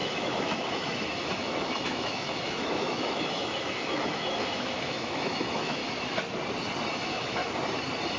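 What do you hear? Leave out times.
A long container freight train rolling past close by, the wheels of its container flatcars running steadily over the rails.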